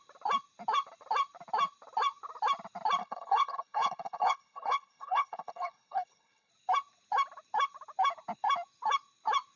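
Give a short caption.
White-breasted waterhen (ruak-ruak) lure call.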